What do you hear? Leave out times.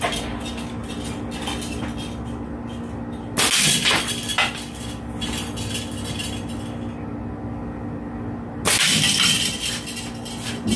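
Shots from a slingshot improvised from small pliers and flat rubber bands.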